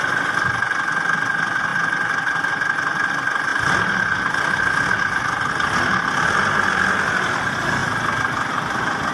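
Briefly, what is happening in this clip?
Toyota FJ40's swapped-in BJ40 four-cylinder diesel engine idling steadily.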